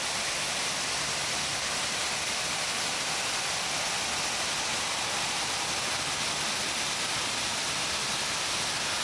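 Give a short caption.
Waterfall cascading down a steep rock face: a steady, unbroken rushing of falling water, strongest in the hiss.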